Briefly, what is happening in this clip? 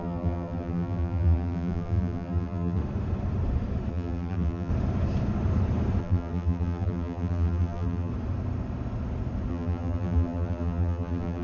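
Steady road and engine noise heard inside a moving car's cabin: a continuous low drone of tyres and engine at cruising speed.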